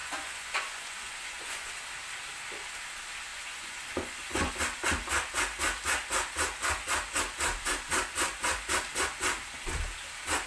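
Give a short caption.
Diced chicken and potatoes frying in oil in a pan, with a steady sizzle and an occasional clink.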